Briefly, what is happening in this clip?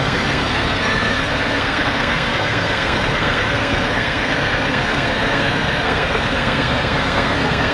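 Band sawmill running steadily, its blade sawing through a thick slab of Javanese red hardwood.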